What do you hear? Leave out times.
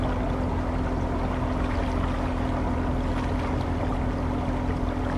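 Small waves lapping on a pebble shore over a steady low drone with a hum.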